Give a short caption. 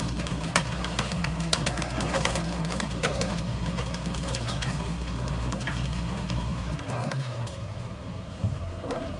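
Rear-loader garbage truck engine running steadily while broken wood and metal debris is thrown into the hopper with repeated clattering knocks.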